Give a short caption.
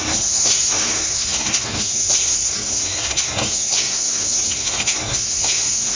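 NeoDen K1830 eight-head pick-and-place machine running a placement cycle.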